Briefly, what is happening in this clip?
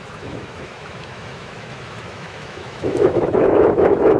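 Wind buffeting the microphone.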